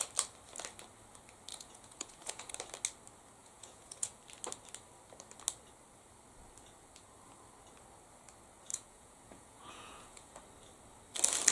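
Plastic snack packaging being handled: faint, irregular small clicks and crinkles, thickest in the first six seconds and sparse after that.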